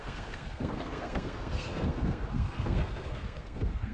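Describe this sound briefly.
Wind buffeting the microphone on an open boat at sea, over water lapping at the hull, with irregular knocks and bumps throughout.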